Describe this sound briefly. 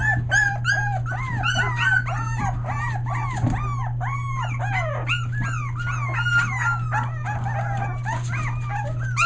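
A litter of three-week-old Australian Shepherd puppies whining and crying.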